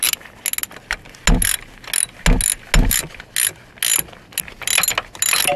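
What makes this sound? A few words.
ratchet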